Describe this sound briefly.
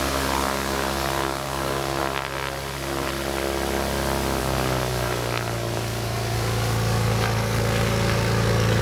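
A Cirrus single-engine light aircraft's piston engine and propeller running at taxi power as the plane taxis past.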